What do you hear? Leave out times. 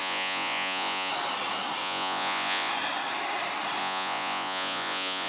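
Handheld torch flame hissing steadily as it is passed over wet acrylic paint to pop surface bubbles.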